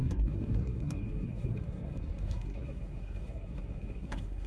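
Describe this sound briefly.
2004 Chevy Cavalier's 2.2L Ecotec four-cylinder running rough at low revs near idle, heard from inside the cabin; the uneven rumble is a random multiple-cylinder misfire (P0300), acting like it's running on two or three cylinders.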